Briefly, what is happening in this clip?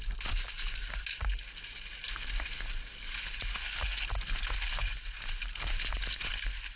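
Enduro mountain bike descending a dusty, rocky trail, heard from a camera mounted on the rider: tyres rolling and skidding over dirt, with frequent knocks and rattles from the bike over bumps and a low rumble of wind and vibration.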